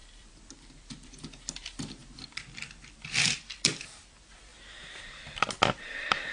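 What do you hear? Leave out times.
Clicks and taps of a plastic and die-cast Transformers Tracks toy being handled and set down on a wooden table.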